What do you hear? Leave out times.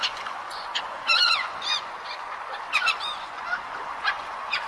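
A flock of gulls calling, many short overlapping calls over a steady background hiss.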